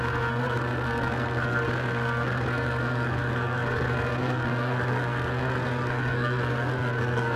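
Kawasaki ZX-6R's inline-four engine running loud at steady revs under a rush of wind noise. Near the end the pitch starts to drop as the revs fall.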